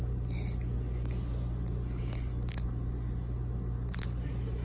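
Steady low background hum, with two faint clicks about two and a half and three and a half seconds in.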